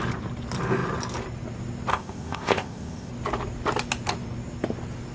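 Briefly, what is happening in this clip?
Scattered plastic clicks, knocks and rattles as a RYOBI cordless string trimmer is handled and adjusted after assembly.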